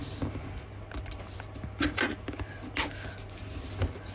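Brown kraft paper being folded and pressed flat by hand on a cutting mat: soft rustling with a few light taps, and a sharper click about two and a half seconds in.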